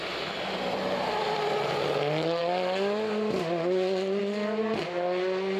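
Rally car sliding through a dusty bend, tyres scrubbing, then accelerating hard out of it: the engine climbs in pitch and is cut by two quick upshifts about a second and a half apart, each with a short crack.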